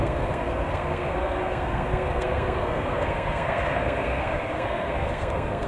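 Steady rumble of an Airbus A330-243's Rolls-Royce Trent 700 turbofans as the airliner rolls along the runway after landing.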